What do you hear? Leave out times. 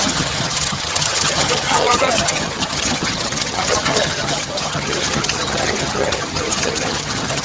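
Indistinct voices of several people talking around a fishing boat.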